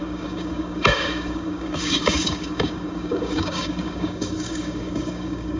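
Steady hum of an aquarium air pump with air stones bubbling in the tank. A sharp knock about half a second in and a softer one a second later.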